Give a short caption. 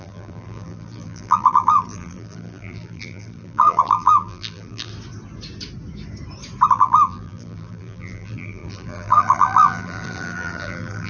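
Zebra dove (perkutut) cooing over and over, each coo a quick stuttering trill of notes.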